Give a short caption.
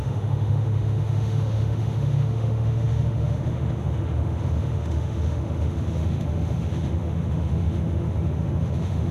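Steady low engine and road rumble inside a moving coach bus, with a faint whine that slides in pitch as the speed changes.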